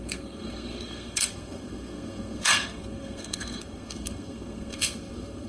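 A screwdriver and small metal lock parts being handled while a lock cylinder is taken apart: four sharp clicks, the loudest about two and a half seconds in.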